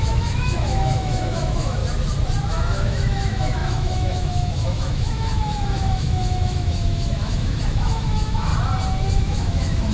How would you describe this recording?
In the next coffee shop, Traffic Sound, Sitting below the track, MRT train passes, Cicadas sound, Sony PCM D50+ Soundman OKM II